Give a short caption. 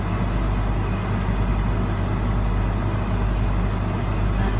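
Steady low hum of a running kitchen appliance motor, unchanging throughout. A few faint light clicks of a metal spatula against the grill pan and serving plate as burger patties are lifted across.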